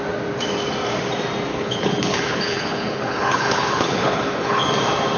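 Badminton rally in an echoing hall: racket strings strike the shuttlecock in several sharp cracks about a second or more apart, with short squeaks of court shoes on the wooden floor between them. A steady faint hum runs underneath.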